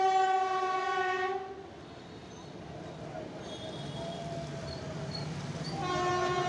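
Indian Railways WAP-7 electric locomotive's horn blowing for about two seconds as the train crosses the bridge. It is followed by the low rumble of the passenger coaches rolling over the bridge, and the horn sounds again about five and a half seconds in.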